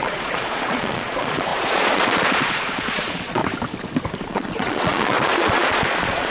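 Small waves washing up a pebble beach and splashing around an inflatable dinghy as it is paddled ashore, swelling twice, with a few sharp knocks.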